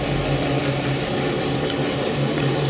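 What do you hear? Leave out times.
H0 scale model train running on the layout: a steady hum from the model diesel locomotive and its rolling coaches.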